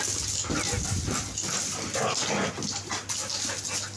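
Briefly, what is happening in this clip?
Husky and another dog play-fighting: faint panting and irregular scuffling.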